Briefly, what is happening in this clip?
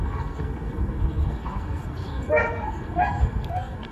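Young chickens calling outdoors.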